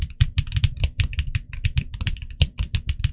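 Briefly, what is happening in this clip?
Continuous fast typing on a TG67V3 mechanical keyboard with Kinetic Labs Latte linear switches and Chalk cherry-profile dye-sub PBT keycaps: a dense, unbroken stream of keystrokes.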